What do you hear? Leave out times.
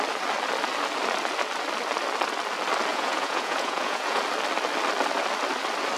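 Steady, fairly loud rain falling on forest leaves, an even hiss with no pauses.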